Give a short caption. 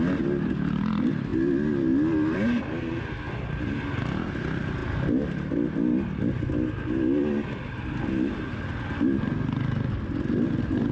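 Dirt bike engine heard from onboard the bike, its revs rising and falling continually as it is ridden hard along a rough trail.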